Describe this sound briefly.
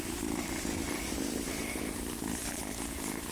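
A young calico kitten purring steadily while being petted, a sign of contentment.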